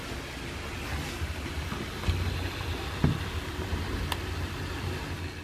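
A LEGO Mindstorms EV3 robot driving itself along a line-following track: a low steady rumble of its motors and wheels with a few faint clicks, fading out near the end.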